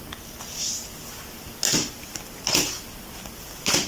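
Neapolitan playing cards being drawn from the deck and laid onto the table, with three short card snaps about a second apart.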